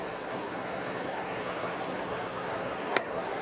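Steady murmur of a ballpark crowd, with a single sharp pop about two and a half seconds in: a slow breaking ball landing in the catcher's mitt for a called strike.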